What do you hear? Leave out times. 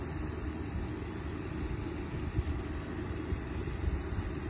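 Electric fan heater running close by, a steady low rumble of blowing air with no change in speed, with a few light knocks from handling.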